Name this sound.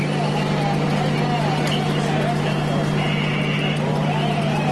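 fire truck engine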